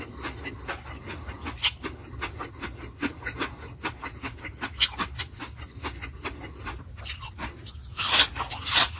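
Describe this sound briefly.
Close-miked eating: a man biting and chewing a crunchy, sauced bite, with many small crisp crunches and wet mouth clicks.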